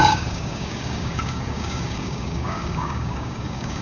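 Cast iron skillets knocking together with a short metallic clank and ring as the smallest is lifted out of a nested stack, followed by a steady low background hiss.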